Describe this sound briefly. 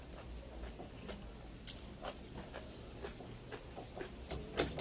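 Close-up crunching and chewing of raw carrot.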